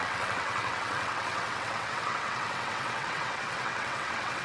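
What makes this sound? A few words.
motorcycle engine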